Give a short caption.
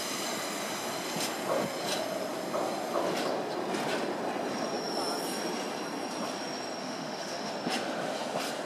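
A freight train of bogie oil tank wagons rolling past.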